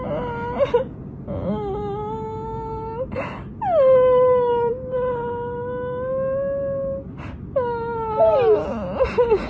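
A person fake-crying in a series of long, drawn-out wails, each sliding down in pitch and then held for a second or more, the longest for about three seconds; near the end the wailing breaks into shorter, wavering sobs.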